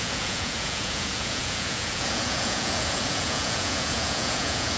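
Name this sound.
stream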